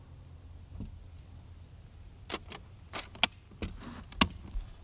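Hands handling wooden display cases: a quick run of sharp clicks and knocks with some brushing, starting about halfway through, the two loudest about a second apart.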